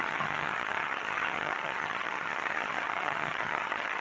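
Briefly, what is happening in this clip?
An audience applauding steadily.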